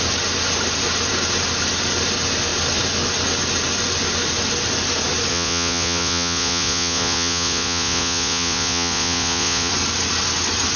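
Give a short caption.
Vishwakarma chickpea thresher running steadily as plants are fed in, together with a tractor's diesel engine; a constant low hum under a broad hiss.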